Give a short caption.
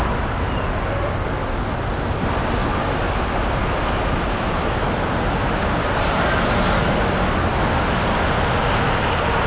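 A car driving at a steady speed: a continuous, even hum of tyre and engine noise.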